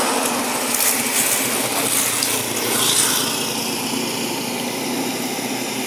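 Steady outdoor background rumble and hiss, with a few faint rustles or crackles about a second and a half and three seconds in.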